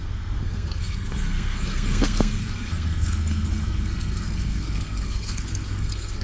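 Premixed two-stroke fuel poured from a plastic jug into the fuel tank of a UDT UCS-45S chainsaw: a faint steady trickle that stops near the end.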